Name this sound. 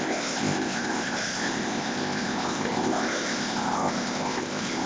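race car engines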